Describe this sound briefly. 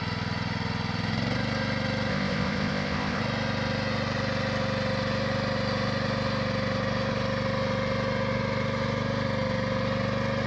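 Engine of a Pasquali two-wheel tractor running steadily under load while driving a rotary plough through the soil.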